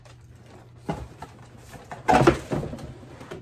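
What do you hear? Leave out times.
Tissue wrapping paper rustling and crinkling as it is handled and pulled back from new shoes in their box.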